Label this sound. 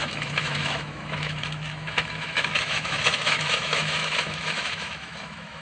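plastic bag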